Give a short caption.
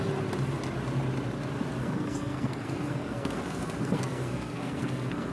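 Four-wheel-drive vehicle's engine running steadily at low revs as it crawls over a rutted dirt track.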